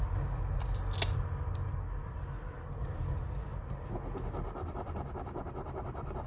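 Small metal jewellery pieces being handled and shifted on a table: light scratching and clicking, with one sharper click nearly one and a half seconds in and a run of fast, small ticks in the second half, over a steady low hum.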